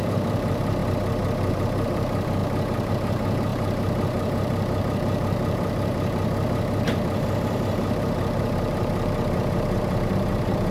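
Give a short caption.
Nissan Diesel Space Runner (KC-RM211GAN) mid-size bus's diesel engine, heard from inside the bus.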